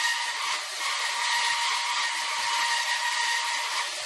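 Ellis 1800 series horizontal bandsaw cutting dry through the steel wall of a compressed-gas cylinder: a steady, high-pitched hiss from the blade with a steady whine in it. The feed has just been opened a little so the blade cuts slightly faster, which raises the pitch a little.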